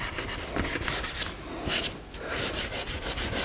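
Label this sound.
crayon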